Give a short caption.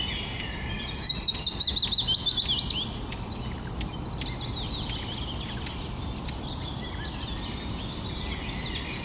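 Songbirds chirping and singing.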